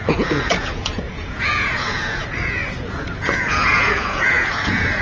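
A heavy cleaver chops through fish onto a wooden block, a few sharp knocks in the first second or so, while crows caw repeatedly through the rest.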